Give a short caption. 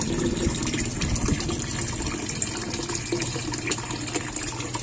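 A thin stream of water pouring from a pipe into a small koi pond, splashing steadily on the surface.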